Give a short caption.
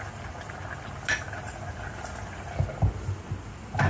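A glass pot lid with a metal rim being lifted and set back on a cooking pot, with several sharp clinks and knocks.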